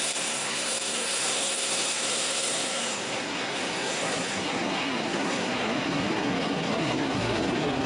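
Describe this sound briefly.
Freight train passing.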